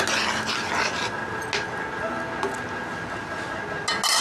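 Fish curry in an iron karai, with spatula scraping in the pan during the first second or so, a sharp click a little later, then a faint steady hum, and a short loud noise near the end.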